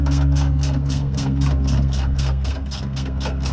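Small electric power tool, most likely a cordless ratchet on the condenser mount bolts, running steadily with a low motor hum and rapid even clicking, about eight clicks a second.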